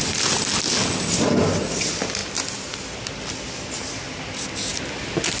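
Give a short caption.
KT450 cucumber packaging machine running, with irregular crackling and crinkling of plastic wrapping film over a faint steady machine background.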